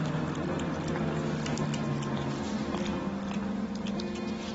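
A cat chewing and biting a piece of grilled chicken tenderloin off a plate, a run of small, quick, wet clicks and smacks.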